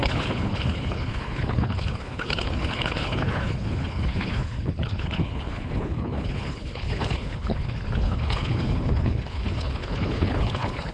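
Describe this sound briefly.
Wind buffeting the microphone over the rush of mountain bike tyres on a dry dirt trail during a fast downhill run, with frequent short rattles and knocks from the bike over bumps.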